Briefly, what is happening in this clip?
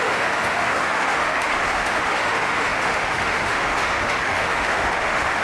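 Concert audience applauding, breaking out suddenly from silence at the close of the piece and continuing steadily.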